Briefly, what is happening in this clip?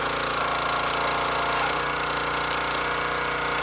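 Small gas engine of a hydraulic log splitter running steadily while the ram drives an ash round into a four-way wedge.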